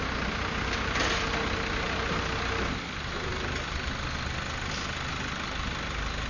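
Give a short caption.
Flatbed tow truck's engine running with a low, steady hum while a car is loaded onto its tilted bed.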